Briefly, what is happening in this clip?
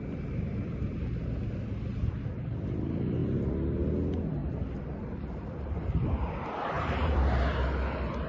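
Road traffic on a wide multi-lane road: a steady low rumble.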